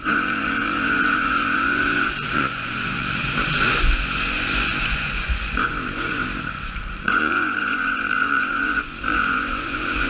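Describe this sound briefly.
Motocross dirt bike engine revving hard and easing off over and over, its pitch climbing and dropping as the rider accelerates, shifts and rolls off for the turns and jumps, heard from a helmet-mounted camera.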